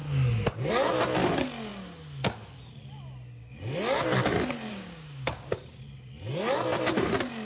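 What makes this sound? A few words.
car exhaust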